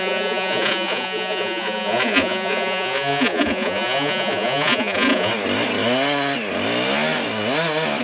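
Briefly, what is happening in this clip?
Gasoline chainsaw cutting into a rotted tree trunk, its engine pitch dropping and rising again and again as the chain bogs down in the wood and frees up.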